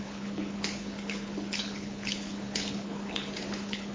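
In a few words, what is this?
eating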